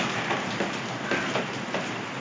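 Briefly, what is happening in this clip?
Budgerigars giving short chirps now and then over a steady crackling, rain-like noise.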